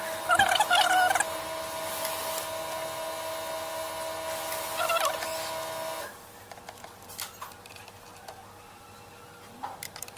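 A steady hum with short warbling squeals over it, the hum cutting off about five and a half seconds in. After that come a few light clicks and taps from a socket ratchet and screws being worked on the engine control module's metal cover.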